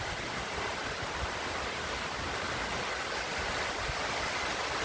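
Steady hiss of rain falling, growing a little louder, with a few faint low knocks underneath.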